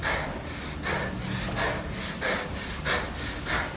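A person walking briskly on carpet, with soft rustling sounds about every two-thirds of a second, in step with the strides. A faint steady hum lies underneath.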